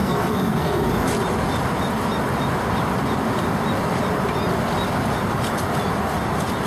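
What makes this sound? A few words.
ambience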